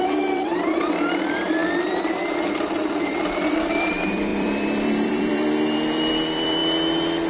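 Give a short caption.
GE starter-generator, a modified SepEx DC motor, whining as it spins.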